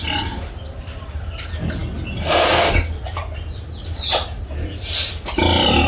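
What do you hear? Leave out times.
A sow grunting during artificial insemination. The grunts come in a few short runs.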